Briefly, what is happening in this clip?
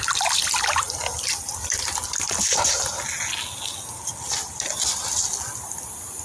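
A hooked channel catfish splashing at the river's surface as it is reeled in: a few small splashes.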